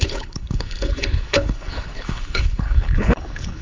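Soup being stirred and ladled in a cooking pot: scattered small clinks of a utensil against metal and splashes of liquid.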